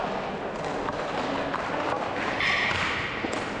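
Inline skate wheels rolling on a plastic tile rink floor, with scattered light knocks of sticks and pucks and a brief higher scrape a little under three seconds in.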